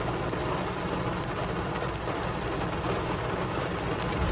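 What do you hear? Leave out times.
Steady noise of a car's engine and heavy rain heard from inside the car.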